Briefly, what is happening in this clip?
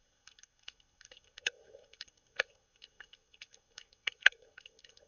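Underwater reef sounds: scattered, irregular sharp clicks and snaps, a few much louder than the rest, with soft low muffled thumps at intervals between them.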